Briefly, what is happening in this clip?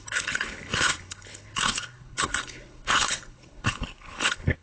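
Loose stones and gravel being handled and dug through by hand: irregular clicks and knocks of rock on rock.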